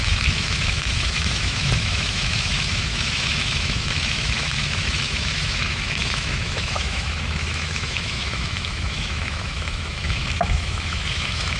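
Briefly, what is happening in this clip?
A large coil of homemade sausage frying in a pan over an open fire, sizzling steadily.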